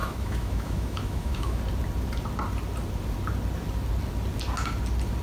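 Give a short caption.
Shiba Inu eating dry kibble spilled on the floor: faint, irregular crunches and clicks as it picks up and chews the pieces.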